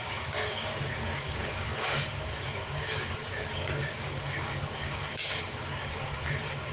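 Prototype drum coffee roaster running with a steady low hum as the drum turns the beans, with irregular sharp pops about once a second, the loudest about five and a half seconds in: coffee beans cracking in the roast.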